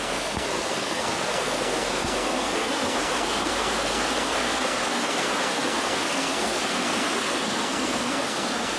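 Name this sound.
waterfall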